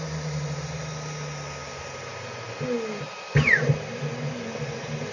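FLSun V400 delta 3D printer running at the start of a print: its stepper motors and fans give a steady hum, then a brief falling whine and a knock about halfway through, after which the motors set up a quick, evenly pulsing whir as the printhead makes rapid short moves.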